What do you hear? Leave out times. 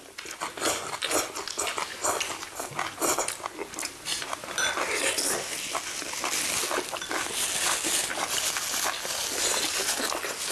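Close-up eating sounds: chewing and slurping of thin somyeon noodles and braised dried pollack, with many small clicks of chopsticks and mouths.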